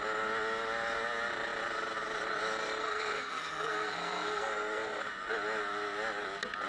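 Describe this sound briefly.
Off-road dirt bike engine revving up and dropping back again and again as the rider accelerates and changes gear, heard from the bike.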